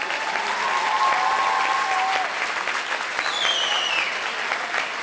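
Audience and performers applauding with dense clapping. A long held cheer sounds over the clapping in the first half, and a whistle falling in pitch comes about three seconds in.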